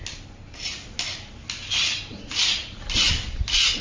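Steel spoon scraping ground bhang paste across a flat grinding board in short rhythmic strokes, about two a second.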